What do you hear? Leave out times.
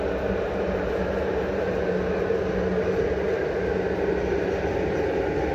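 A train running on the rails: a steady rumble of wheels and running gear.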